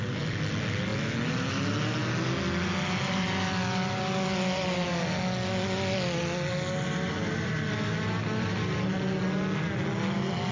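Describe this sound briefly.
Engines of several junk cars racing around a dirt track, overlapping, revving up and falling off as the cars pass and corner.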